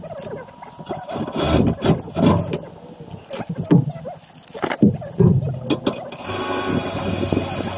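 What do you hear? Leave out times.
Crinkling and scraping of plastic ground sheeting with scattered knocks and clicks as PVC drain pipe and fittings are handled.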